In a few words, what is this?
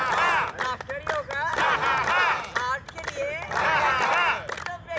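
group laughter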